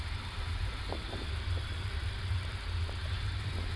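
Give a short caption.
Flight-deck noise of an Airbus A330-200 taxiing with its engines at idle: a steady low rumble, with a few faint clicks and knocks scattered through it.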